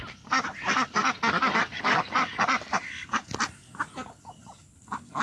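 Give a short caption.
A flock of domestic ducks quacking, many calls overlapping in quick runs.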